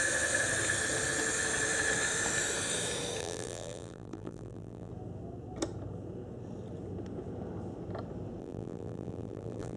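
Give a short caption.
HO-scale brass Bowser 4-8-2 Mountain model locomotive running on track, its electric motor and gears giving a steady whine with a hiss on top. The whine grows louder as it passes close by.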